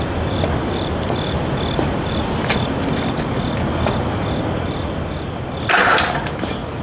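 Crickets chirping steadily at night, a short chirp about twice a second over a continuous high insect trill. About five and a half seconds in comes a brief, sharp clatter as the wooden picket gate is opened.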